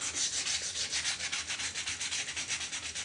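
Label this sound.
hand rubbing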